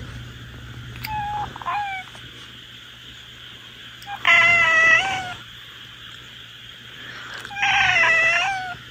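Minuet cat meowing three times: a short, quieter double call, then two loud, drawn-out meows about a second long each.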